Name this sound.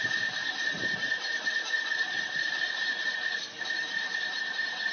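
bandsaw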